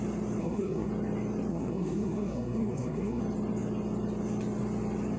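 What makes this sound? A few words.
aquarium pump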